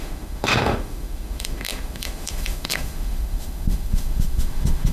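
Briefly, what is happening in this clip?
Dry-erase marker on a whiteboard.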